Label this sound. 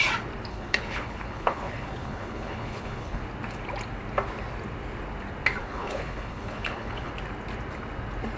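cooking pot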